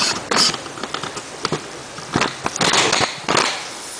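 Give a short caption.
Front-loading washing machine knocking and clattering irregularly before its fast spin has got going, with no steady spin noise yet.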